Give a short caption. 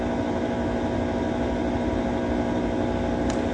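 Steady electrical or machine hum made of several held tones.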